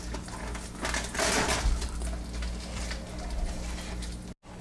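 Metal tongs handling grilled chicken legs on crinkled aluminium foil, with a short rustle about one and a half seconds in and a softer one later, over a low steady hum.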